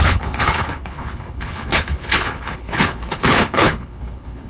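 Sheet of butcher paper being handled and rustled, with a few sharper crinkling swishes, the loudest pair near the end.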